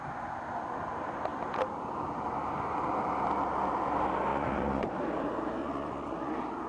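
Wind rushing over a camcorder microphone, swelling about halfway through and then easing, with a couple of sharp handling knocks as the camera moves.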